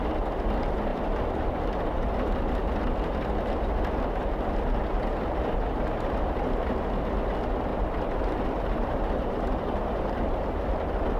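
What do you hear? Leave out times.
Steady rain pouring on a roof and windows: an even hiss with faint scattered drop ticks over a low rumble.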